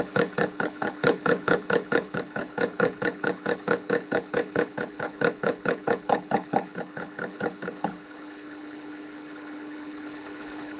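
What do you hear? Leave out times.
Lathe running at about 250 rpm with a steady hum, its cutting tool taking an interrupted cut on the uneven rim of a flywheel blank.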